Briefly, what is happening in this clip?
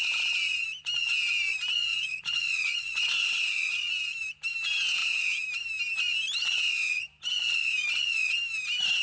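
Wespennest 300-shot whistler battery firing, a dense stream of overlapping shrill, warbling whistles around one high pitch. The whistles run almost without pause.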